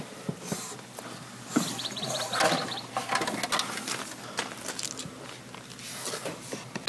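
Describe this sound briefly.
Clicks and knocks of an RV entry door and its latch being handled.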